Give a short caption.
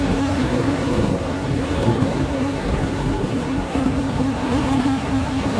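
Motorboat engine running steadily at towing speed, its drone holding one even pitch, over a constant rush of wind and water.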